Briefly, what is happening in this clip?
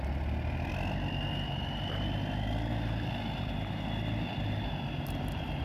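A 2002 Sterling AT9500 semi truck's Caterpillar C12 six-cylinder diesel engine running steadily.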